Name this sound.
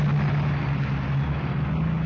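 tank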